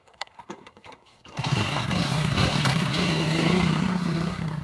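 Motorcycle engine starting and riding off: the engine catches about one and a half seconds in and runs loudly for about three seconds, then drops away near the end.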